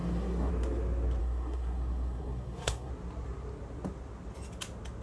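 Toy Beretta pellet pistol being handled and cocked: a string of sharp plastic-and-metal clicks as the slide is worked, the loudest about three seconds in and a quick cluster near the end, over a steady low hum.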